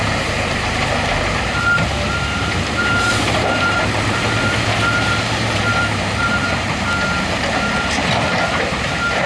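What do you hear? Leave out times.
Heavy dump truck's diesel engine running.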